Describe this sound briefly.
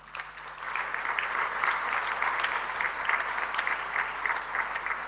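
Audience applauding: a few scattered claps.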